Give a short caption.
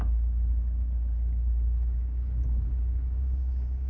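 Vehicle driving on a dirt track, heard from inside the cab.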